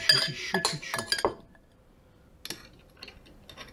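Metal spoons clinking against glass, a quick run of ringing clinks through the first second and a half, then a few lighter clicks near the end.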